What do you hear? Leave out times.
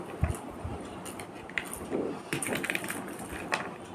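Close-up eating sounds of a person chewing rice with the mouth.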